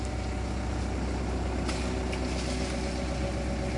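Hitachi Zaxis 110 excavator's diesel engine idling steadily.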